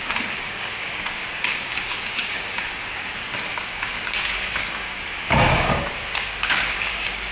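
Thin clear plastic bag being handled and crinkled, with scattered crackles and clicks over a steady background hiss, and a louder burst of handling noise about five and a half seconds in.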